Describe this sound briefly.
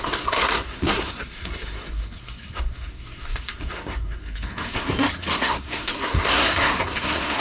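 Household items being handled and moved about while sorting boxes: irregular rustling of cardboard and plastic with scattered knocks.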